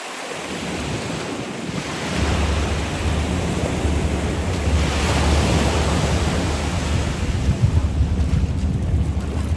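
Surf washing onto a beach, a steady rush that swells and eases, with wind buffeting the microphone as a low rumble from about two seconds in.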